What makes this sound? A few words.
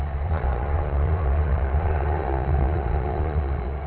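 train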